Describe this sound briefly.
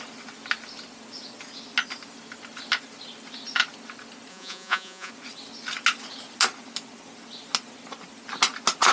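Scattered clicks and a few heavier knocks of hard plastic parts being handled and unclipped from a compact electric pressure washer, over a faint steady low hum.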